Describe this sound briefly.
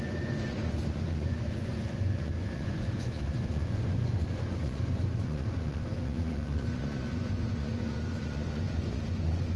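Inside a Volvo B9TL double-decker bus under way: its six-cylinder diesel engine running steadily.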